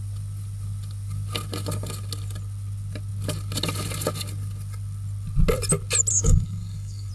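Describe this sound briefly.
Eurasian blue tit moving about inside a wooden nest box while building its nest: claws scratching and pattering on the wood, moss rustling and wings fluttering, with a few faint high chirps.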